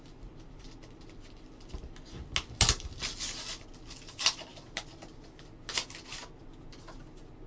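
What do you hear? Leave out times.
A trading-card box being unwrapped.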